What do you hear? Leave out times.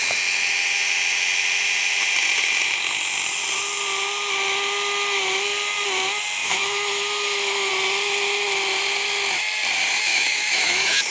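Battery-powered Pellenc pruning chainsaw running and cutting lengthwise through an old grapevine arm: a steady electric motor whine with the rasp of the chain in the wood, wavering as the chain bites.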